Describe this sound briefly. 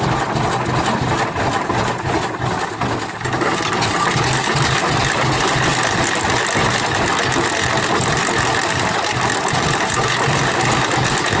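1926 Rumely M winch tractor's engine running with a fast, even clatter.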